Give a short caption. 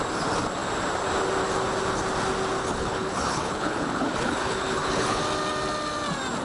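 Rushing wind noise on the nose-mounted camera's microphone of an RC foam jet in flight, with the electric motor and propeller running underneath.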